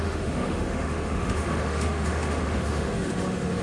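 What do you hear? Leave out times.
Farm tractor's diesel engine running as the tractor drives along a dirt road, heard up close from the driver's seat.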